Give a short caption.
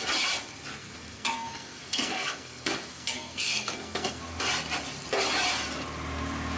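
A spoon stirring and scraping tomatoes through onion masala frying in oil in a metal pot: a steady sizzle broken by repeated knocks and scrapes of the spoon against the pot.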